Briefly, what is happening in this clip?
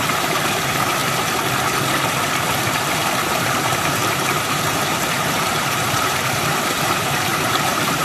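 Small rocky creek running steadily, water trickling and splashing down a low cascade between stones.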